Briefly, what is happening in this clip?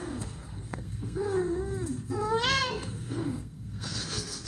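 Cats meowing among playing kittens.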